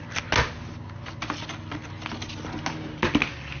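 Cardboard vinyl record jackets being handled and flipped through in a record crate: a sharp knock about half a second in, soft sliding and rustling of sleeves, then another sharp knock a little after three seconds.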